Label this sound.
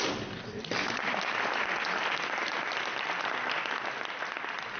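applause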